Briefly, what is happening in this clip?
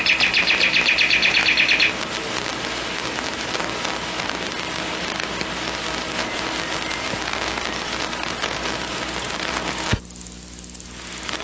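Steady hiss and faint crackle of an old home-video soundtrack.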